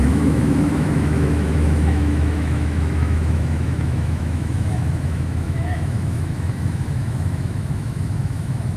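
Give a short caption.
A motor vehicle passing by: its engine tone climbs slightly.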